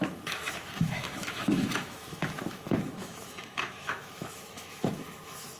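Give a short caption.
Marker pens scratching on a large sheet of paper, over a faint steady room hum.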